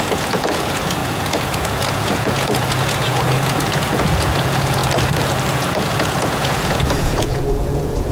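Light wintry precipitation ticking irregularly on nearby surfaces, many scattered sharp taps over a soft hiss, with a faint steady low hum underneath.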